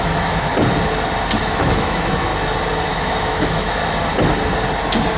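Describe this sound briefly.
APT depositor running: a steady mechanical hum from the drive and chain conveyor.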